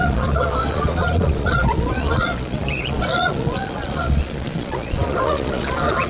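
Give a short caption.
Mallard hen and ducklings calling.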